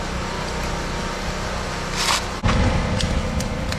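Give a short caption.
Steady outdoor rumble.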